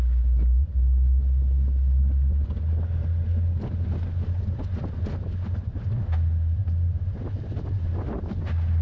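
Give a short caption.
Scattered metal knocks and clicks of a boat trailer's tongue jack and hitch being worked.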